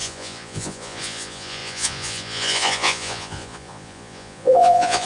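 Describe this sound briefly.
Clear plastic card sleeves crinkling and rustling as a stack of sleeved photocards is handled and pulled apart. There are sharp crackles.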